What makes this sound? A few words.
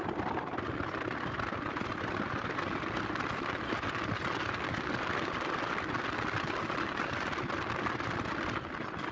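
car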